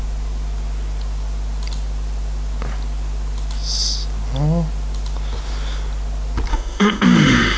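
Scattered computer mouse clicks as knife-tool cuts are placed in Blender, over a steady low electrical hum. A brief gliding pitched sound comes about halfway through, and a short louder burst near the end.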